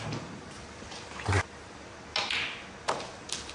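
Snooker balls clicking on a match table: scattered sharp clicks, with a loud double click about two seconds in and a duller knock a little before it.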